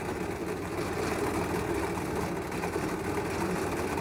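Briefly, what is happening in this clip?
Go-kart's small engine running steadily under way.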